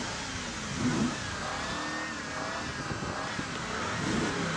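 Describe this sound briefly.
A car engine running steadily.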